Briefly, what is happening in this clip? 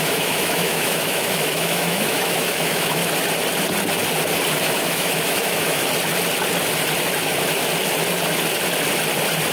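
Shallow stream water running steadily around a person wading in it, with a couple of faint knocks and two brief high whistles.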